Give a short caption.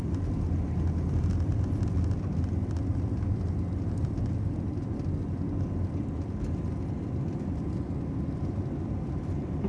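Airbus A320neo's engines at takeoff power heard from inside the cabin.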